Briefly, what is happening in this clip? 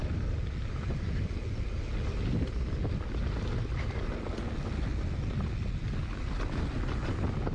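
Wind buffeting the microphone and knobby tyres rolling over loose dirt as a mountain bike descends a downhill trail at speed, with scattered small clicks and rattles from the bike.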